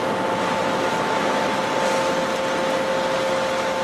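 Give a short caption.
Steady machinery noise of a ferry heard on its deck.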